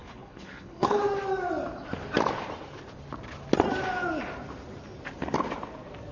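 Tennis rally on a clay court: four racket strikes on the ball, about a second and a half apart. Two of them come with a short grunt from the player that falls in pitch.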